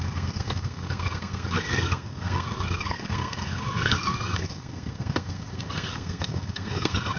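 Small RC rock crawler's electric motor whining faintly, its pitch rising and falling again and again as the throttle is worked while it climbs over rocks, with scattered light clicks and knocks from the tires and chassis on stone.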